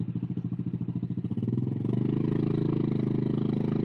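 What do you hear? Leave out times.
Yamaha ATV engine running hard under load through deep mud, revving up and falling back several times as the throttle is worked and the wheels dig and spin.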